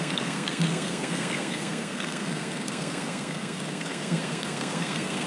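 Chicken wings in sour cream simmering in a pan over a low campfire: a soft, even sizzle with a few faint ticks, one small click about half a second in.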